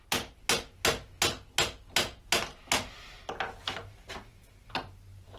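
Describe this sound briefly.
A small hammer tapping on the cross-slide dial and handwheel of a Pratt & Whitney Model B lathe, seating the parts.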